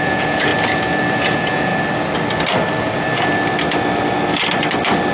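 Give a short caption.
Comfort Aire 15,100 BTU window air conditioner running steadily, its compressor and fan giving a constant hum with a steady high tone.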